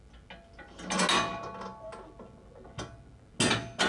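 Steel rigging hardware of a d&b XSL loudspeaker array, with the rear link being released and pinned to the adapter frame: a few light clicks and two metallic clanks that ring briefly, about a second in and near the end.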